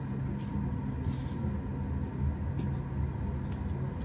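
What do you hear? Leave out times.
Steady hum and rumble of an aerial ropeway cabin running along its cables.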